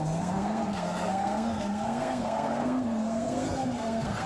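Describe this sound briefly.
Dodge Viper's V10 engine revving up and down over and over as the car spins donuts, with tyres squealing and water spraying off the wheels.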